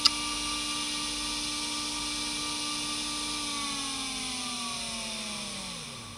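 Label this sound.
hard drive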